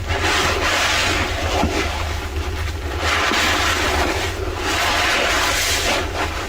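Porous sponge soaked in sudsy pine cleaner, squeezed by hand in a basin of thick foam: three long wet, squishy squeezes with quieter pauses between them.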